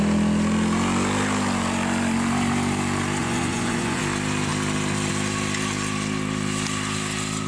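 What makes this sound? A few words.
dune buggy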